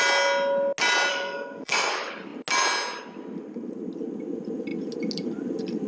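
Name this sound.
gunshot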